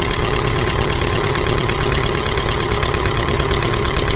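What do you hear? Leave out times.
Volkswagen 1.9 TDI 110 hp four-cylinder turbodiesel idling steadily with the engine still cold, moments after a start at −16 °C.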